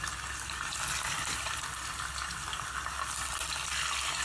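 Chunks of beaver meat frying in hot oil: a steady sizzle full of sharp crackles and pops. It grows louder near the end.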